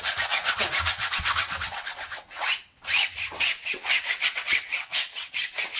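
A stiff paintbrush scrubbing paint across a board in rapid back-and-forth strokes, with a short break about three seconds in.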